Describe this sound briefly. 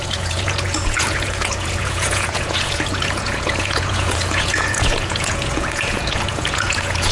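Water dripping.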